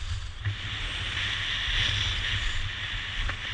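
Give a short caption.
Skis running and carving on groomed snow: a scraping hiss that swells and fades with the turns, over steady wind rumble on the action camera's microphone.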